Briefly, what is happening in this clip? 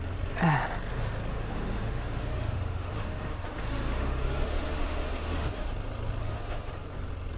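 KTM 390 Adventure's single-cylinder engine running as the bike is ridden along a dirt trail, the revs rising and falling.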